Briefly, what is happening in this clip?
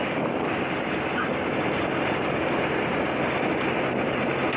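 Tractor engine running steadily as the tractor drives along a road: a constant low engine hum under a loud rushing noise.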